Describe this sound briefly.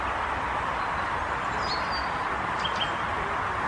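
Small woodland birds calling over a steady background rush.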